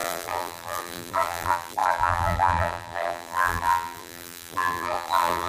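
Wire-haired dachshund puppies yapping, faint, in a run of short bursts every half second or so.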